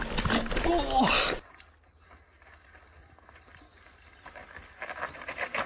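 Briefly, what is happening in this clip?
Cross-country mountain bike rolling down a rocky trail: wind rushing on the on-bike camera's microphone with a steady rumble and many sharp rattles and knocks as the tyres and fork go over rock.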